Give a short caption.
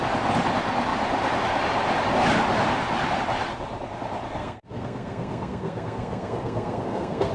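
Moving express train heard from the open doorway of a coach: a loud, steady rush of wheels on rails and moving air, with clickety-clack of rail joints.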